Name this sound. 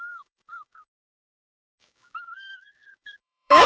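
voice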